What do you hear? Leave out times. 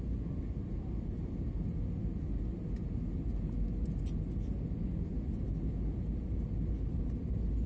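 Steady low rumble of an airliner cabin in flight: engine and airflow noise through the fuselage, with a faint steady hum.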